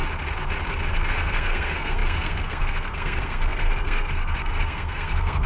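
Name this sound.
truck exhaust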